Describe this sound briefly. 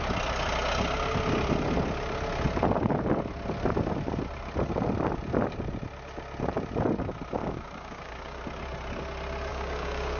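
Ford 5610 tractor's four-cylinder diesel engine running steadily as the tractor is driven slowly.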